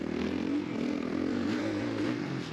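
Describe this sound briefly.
Dirt bike engine revving up and down, its pitch rising and falling as the bike is ridden around a motocross track, heard from on the bike itself.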